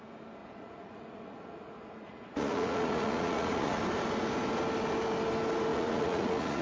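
Steady hum of forging-shop machinery with a constant tone in it and no hammer blows. About two seconds in it jumps abruptly louder and stays at that level.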